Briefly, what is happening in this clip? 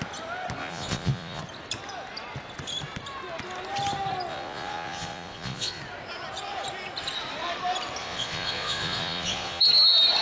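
Arena sound of a basketball game in play: a ball dribbling and sneakers squeaking on a hardwood court over crowd noise.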